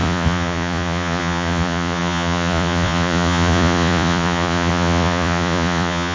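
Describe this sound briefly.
Small waves washing in over a shallow sandy shoreline.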